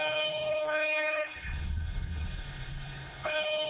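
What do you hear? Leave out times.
Spindle of a FOOKE ENDURA 704LINEAR gantry milling machine machining carbon-fibre composite.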